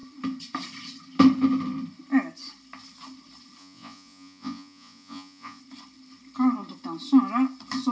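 A wooden spoon stirs a frying pan of sautéing beans, carrots and sausages, giving irregular scraping knocks against the pan over a light sizzle. The loudest knock comes about a second in.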